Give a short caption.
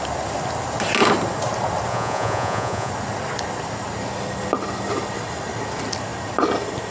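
A metal spoon knocking against a stainless steel bush pot and the wooden cutting board as chunks of corned beef are raked into a stew and stirred: a few sharp single knocks.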